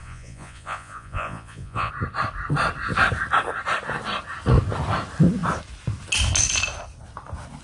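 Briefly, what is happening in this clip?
Two English bulldog puppies play-fighting: panting and snuffling throughout, broken by a few short, loud barks.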